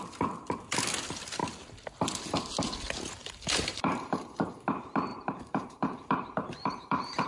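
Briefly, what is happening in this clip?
Hatchet chopping firewood.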